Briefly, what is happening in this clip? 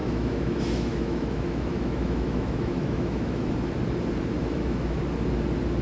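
Steady electrical hum and rumble of a Taiwan Railway EMU3000 electric multiple unit standing at the platform.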